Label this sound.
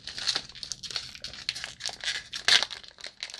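card pack wrapper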